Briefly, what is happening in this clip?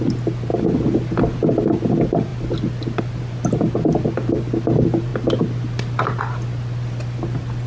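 Baby carrots pushed around by hand in water in a plastic toy sink basin: a string of irregular knocks and small splashes against the plastic.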